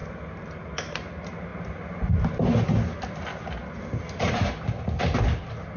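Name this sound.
spoon stirring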